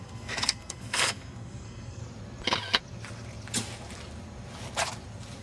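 Footsteps on grass and dry leaves: a handful of short, irregular scuffs, over a low steady hum.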